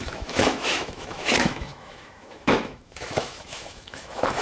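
Cardboard packaging being handled: a graphics card box slid out of its sleeve and its inner box opened, giving about five short scrapes and knocks of cardboard.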